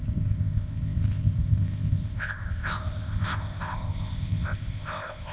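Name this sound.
dog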